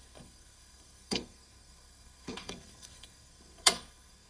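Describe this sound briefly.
Metal tools and parts clinking and knocking as they are handled and set down on a workbench.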